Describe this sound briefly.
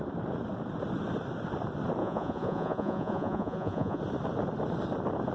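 Steady wind rushing over the microphone on the deck of a ship under way at sea.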